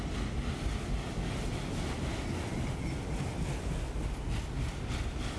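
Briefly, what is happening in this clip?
Freight train of enclosed autorack cars rolling past close by: a steady rumble of steel wheels on the rails.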